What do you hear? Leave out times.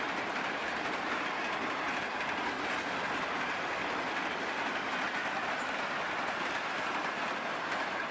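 Karachi Express diesel locomotive sounding its horn in two blasts.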